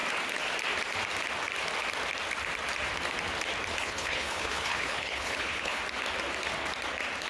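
Audience applauding: many hands clapping in a dense, steady applause that builds within the first half-second and keeps going.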